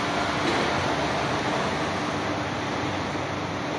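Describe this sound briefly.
Tunnel-type high-pressure crate washing machine running: a loud, steady rush of water spraying inside the wash tunnel over a faint steady machine hum, with a few brief louder swishes.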